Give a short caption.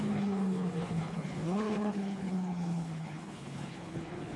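Supercar engines, Lamborghini Aventadors among them, passing one after another at low speed. Each engine note rises and falls as the car revs and goes by.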